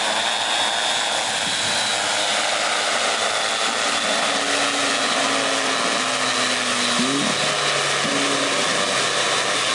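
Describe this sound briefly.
Tarot T810 hexacopter's 320 kV motors and 15-inch carbon props whining in flight.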